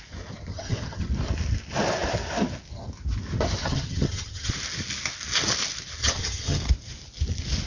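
Clear plastic packing wrap crinkling and rustling as a candle is pulled from its cardboard box and unwrapped, with a few soft knocks of cardboard against the table.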